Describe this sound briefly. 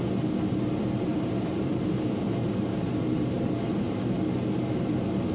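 Steady mechanical drone of a running motor or fan, loud and even with a low humming note that holds one pitch.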